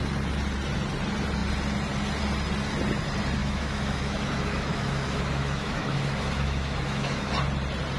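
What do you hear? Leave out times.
Boat engine running steadily with a low, even hum, over the wash of water and some wind.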